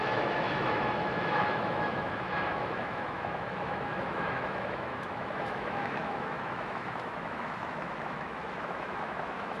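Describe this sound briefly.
Boeing 777-200ER's twin turbofan engines at takeoff thrust as the airliner lifts off and climbs away.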